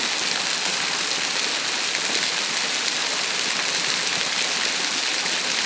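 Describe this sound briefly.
Grotto Falls waterfall pouring as a thin curtain of water onto wet rock and a shallow pool, a steady, even splashing hiss.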